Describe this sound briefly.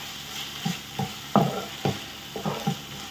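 Food being stirred in a frying pan.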